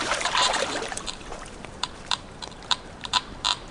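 Scattered faint clicks and rustles over the low, steady trickle of a shallow creek.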